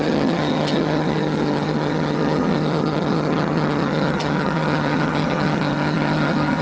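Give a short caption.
Mabru 17,000 BTU variable-speed marine air conditioner running in its compartment under the seat, a loud, steady machine hum with a clear pitch.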